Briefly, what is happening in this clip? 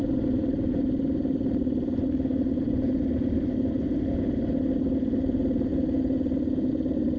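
Moto Guzzi V7's air-cooled transverse V-twin running at a steady pace while the bike is ridden, its engine note even with no big revs, over a low rumble of wind and road noise.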